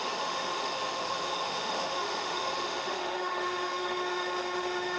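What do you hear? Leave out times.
A milling machine's 10 mm end mill cutting along the side of a small metal block, the spindle running steadily with a dense, many-toned machining noise.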